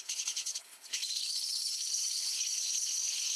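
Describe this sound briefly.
Hand file rasping across the bevel of a steel knife blade, flattening the bevel.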